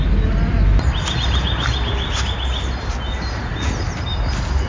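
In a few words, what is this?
bird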